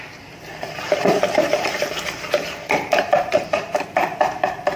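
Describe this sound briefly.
A stainless-steel wire whisk beating melted ghee into gram flour in a plastic bowl.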